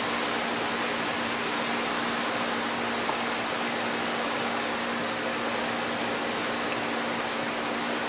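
Honey bees humming steadily around an open hive box while its frames are being worked. Over the hum run a steady high-pitched tone and short high chirps about every second and a half.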